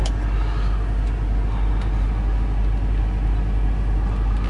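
Semi truck's diesel engine idling steadily, a low, even rumble heard inside the cab.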